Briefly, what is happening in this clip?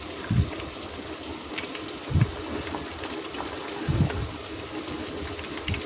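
Pot of gulai daun singkong (cassava leaves in a coconut-milk curry) bubbling on the boil: a steady crackle of small pops with a few louder pops now and then. The curry is cooked through.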